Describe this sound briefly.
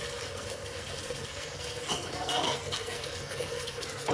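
Water running steadily from a kitchen tap.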